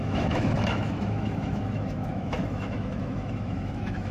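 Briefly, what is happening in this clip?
New Holland TD590 tractor's diesel engine working under load pulling a plough. It grows louder.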